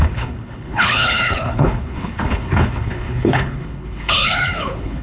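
Snow Lynx Bengal cat giving two short, high meows about three seconds apart, each sliding down in pitch at the end, with a couple of soft knocks between them.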